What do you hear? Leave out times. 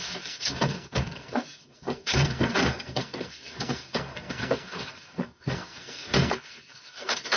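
Cleaning inside a shower cabin: irregular knocks, clatters and rubbing as the walls and tray are scrubbed.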